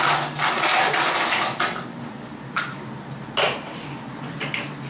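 Plastic balls clattering and clinking against a glass bowl as a hand rummages through them, thinning after about two seconds to a few separate sharp clicks.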